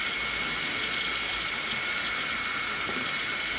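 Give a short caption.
Hot air rework gun blowing steadily over a BGA chip, a hiss with a high fan whine, heating the solder balls to reflow them during reballing.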